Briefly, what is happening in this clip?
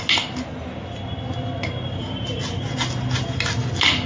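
Cutting gondhoraj lime peel for zest.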